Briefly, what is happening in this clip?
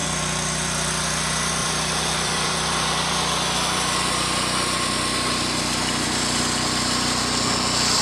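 John Deere 345 garden tractor's 18 HP Kawasaki liquid-cooled V-twin engine running steadily.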